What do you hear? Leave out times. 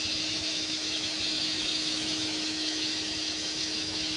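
An electric motor running steadily, with a low hum and a rush of air.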